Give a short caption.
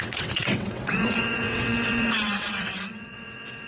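A Vikhr electric multi-purpose sharpener's motor runs with a steady hum. About five short bursts of grinding come as blades are drawn through its sharpening guide against the stone.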